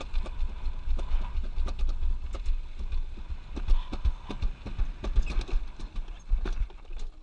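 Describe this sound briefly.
Summer toboggan sled running fast down a stainless-steel alpine-slide trough without braking.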